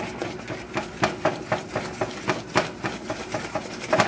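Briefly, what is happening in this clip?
Wire whisk beating melted chocolate into an egg-yolk mixture in a stainless steel saucepan, clicking against the pan in quick strokes.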